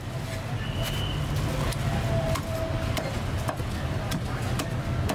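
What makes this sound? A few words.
cleaver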